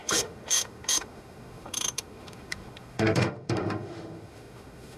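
Ratchet wrench clicking in a few short strokes as it turns out the cap of a Kubota BX tractor's hydraulic pressure relief valve, with a louder metal knock a little past three seconds.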